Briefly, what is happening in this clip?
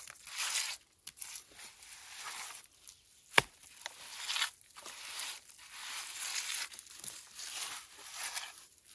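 Stones being set and dry earth handled for a stone-and-clay fireplace: irregular scraping, rustling and crumbling of soil, with a few sharp knocks of stone on stone.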